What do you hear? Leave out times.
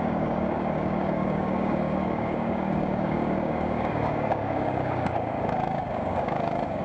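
Go-kart engine running continuously, heard from on board the kart.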